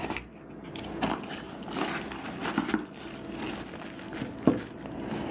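Paperboard packaging and a plastic bag being handled: the flap of a small cardboard box is opened and a tripod in a plastic bag is slid out, with uneven crinkling and rustling and a few sharp clicks.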